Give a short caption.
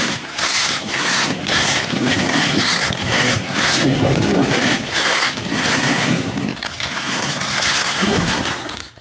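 Skis scraping and carving over packed snow in quick turns, a rapid run of swishes, sped up to double speed.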